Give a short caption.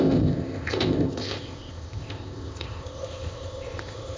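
Skateboard on a mini ramp: wheels rolling across the ramp.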